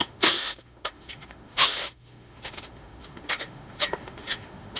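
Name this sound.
cordless drill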